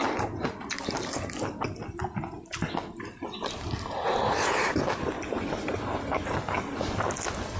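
Close-miked chewing and mouth sounds of a person eating rice with omelet curry by hand: a run of small wet clicks and smacks, with a louder, noisier moment about four and a half seconds in.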